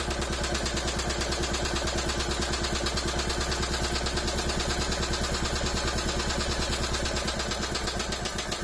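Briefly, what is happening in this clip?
Honda GX160 single-cylinder four-stroke engine, converted to run on HHO gas, starting at once on the recoil pull and running.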